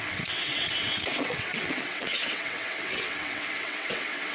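Scattered sharp clicks and knocks of plastic toy parts being handled, over a steady background hum.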